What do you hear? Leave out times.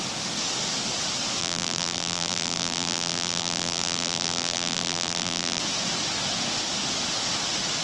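Two-tier waterfall pouring over rock ledges, a steady rushing hiss that never changes.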